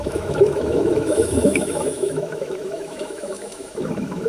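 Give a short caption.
Scuba breathing heard underwater: bubbling, gurgling exhalations from open-circuit regulators.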